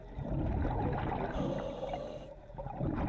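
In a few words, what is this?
water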